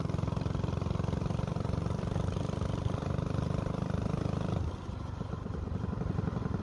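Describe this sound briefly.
Motorcycle engine running steadily while riding along a street.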